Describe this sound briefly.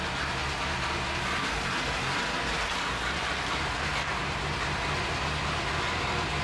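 Renault 5 car engine running steadily.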